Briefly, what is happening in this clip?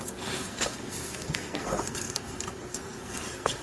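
A Jeep Grand Cherokee's rear coil spring being worked into its seat by hand, giving scattered light metal knocks and rubbing, with a faint steady hum underneath.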